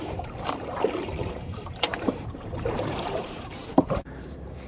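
Small river waves lapping against a boat's hull, with a few sharp clicks and knocks from fishing tackle being handled, around one and a half seconds in and again just after four.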